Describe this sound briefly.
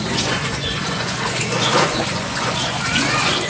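Tap water running steadily into a tiled sink while dishes are rinsed by hand, with a few sharp knocks from the washing-up.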